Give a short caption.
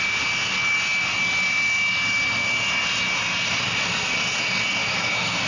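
Aermacchi MB-339 jet trainers taxiing past one after another, their single Rolls-Royce Viper turbojets running at low power. The sound is a steady, high-pitched whine over an even jet rush.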